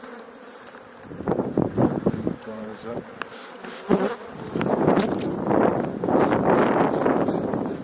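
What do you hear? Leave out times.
Honeybee swarm buzzing: a dense, steady hum of many bees flying around a swarm that has just been knocked from its branch onto a sheet and into a box.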